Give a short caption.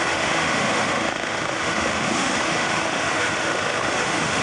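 Twin-turbine Eurocopter EC135 helicopter running on the ground with its rotor turning, before an emergency takeoff: a steady, loud turbine whine over the rotor and fenestron noise.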